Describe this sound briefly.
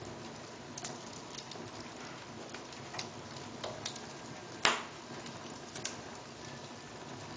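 Wood fire burning in an open fireplace, crackling with irregular sharp pops over a low steady hiss of flame. Two pops stand out as much louder than the rest.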